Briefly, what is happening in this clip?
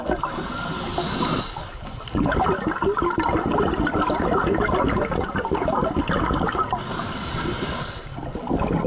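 Scuba diver breathing through a regulator, heard underwater.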